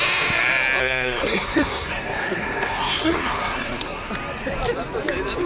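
Sheep bleating, one long call near the start and another around the middle, over the chatter of a busy livestock market.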